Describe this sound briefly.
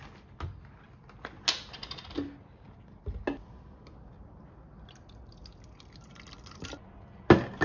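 Kitchen cleaning and handling sounds: scattered knocks and clinks of items being set down and moved.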